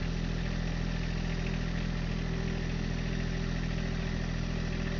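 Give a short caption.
John Deere 1025R sub-compact tractor's three-cylinder diesel engine idling steadily.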